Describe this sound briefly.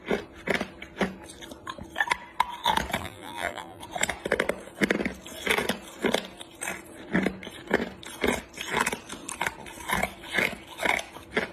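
Hard clear ice cubes being bitten and crunched between the teeth close to the mouth.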